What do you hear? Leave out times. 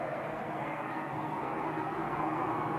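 Diesel freight locomotives approaching, their engines running with a steady drone that grows gradually louder as the train draws nearer.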